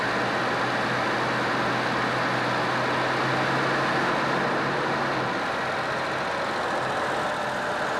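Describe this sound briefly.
Suzuki Jimny JA11's small three-cylinder engine running steadily with the air-conditioning compressor engaged while refrigerant is charged.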